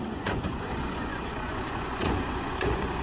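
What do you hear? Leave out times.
Front-loading garbage truck at work on a Mack LEU chassis with a Heil Half/Pack body.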